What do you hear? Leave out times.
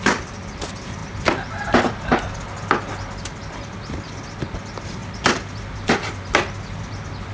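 A kitchen knife chopping long beans on a plastic cutting board.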